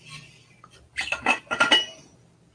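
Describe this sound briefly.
A drink bottle being handled and opened: a quick cluster of faint clinks and knocks.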